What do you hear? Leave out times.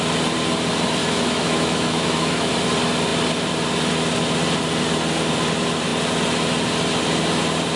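A Cessna's piston engine and propeller droning steadily, heard from inside the cabin, with an even pitch that never changes.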